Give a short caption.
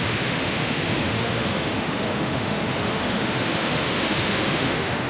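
Sea surf breaking on a beach: a steady, even rush of waves with no break.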